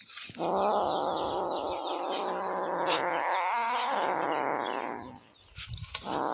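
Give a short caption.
Kittens growling and yowling while they eat.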